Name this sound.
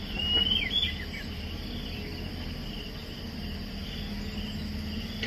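insects and bird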